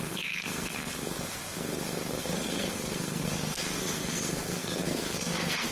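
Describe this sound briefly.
Domestic cat purring faintly and steadily, with a couple of brief rustling sounds.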